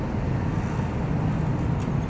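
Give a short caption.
Ride on a Yamaha Aerox 155 scooter through slow city traffic: the scooter's single-cylinder engine running under a steady low rumble of wind and road noise, with other motorbikes and cars around it.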